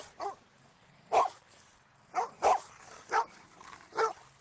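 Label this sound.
dog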